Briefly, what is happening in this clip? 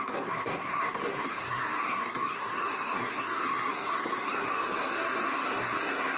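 Electric blender switched on, its motor running loud and steady as it chops betel leaves in water.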